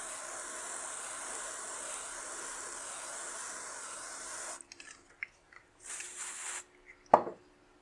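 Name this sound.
spray can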